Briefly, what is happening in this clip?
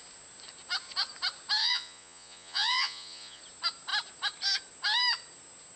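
Hens giving the severe alarm note: runs of quick, short clucks broken by louder, drawn-out squawks, repeated over and over with short pauses between.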